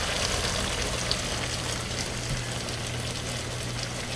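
Chicken breasts in a wine and butter pan sauce sizzling and simmering in a skillet while lemon juice is poured in, with a few faint pops and a steady low hum underneath.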